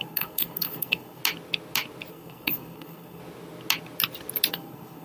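Computer keyboard keys being tapped: scattered single keystrokes, then a quick run of them about three and a half seconds in, as a number is typed into a search box.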